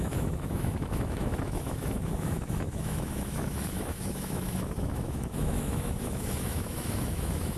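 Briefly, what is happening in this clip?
Honda TMX 125's single-cylinder four-stroke engine running steadily at high revs under way, with heavy wind noise on the microphone.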